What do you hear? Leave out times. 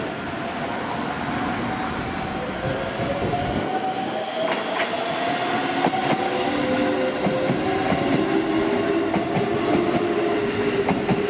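A Keisei commuter electric train passing close by at low speed. Its wheels click over the rail joints, and a whine slowly shifts in pitch as it builds to a peak and fades.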